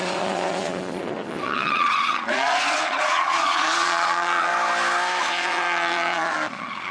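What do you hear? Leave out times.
Rally cars driven flat out one after another: petrol engines revving up and dropping off again and again through gear changes and corners.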